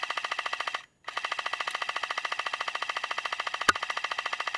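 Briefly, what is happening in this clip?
Airsoft PKM machine gun firing full-auto bursts, a rapid even buzzing rattle.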